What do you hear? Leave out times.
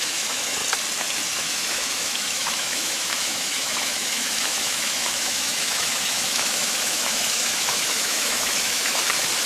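Steady rushing of a small waterfall and stream spilling over a granite rock face, gradually getting louder.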